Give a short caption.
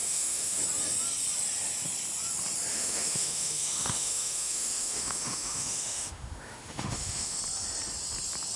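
Aerosol can of black Plasti Dip spraying a steady hiss onto a plastic dome as a thin first coat.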